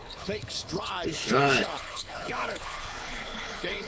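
Basketball game broadcast audio: a ball being dribbled on the hardwood court under a TV commentator's voice.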